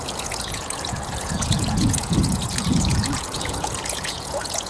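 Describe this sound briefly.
Garden pond waterfall: water splashing and dribbling steadily in several thin streams off a stone ledge into the pond. A few short low rumbles of wind on the microphone come and go.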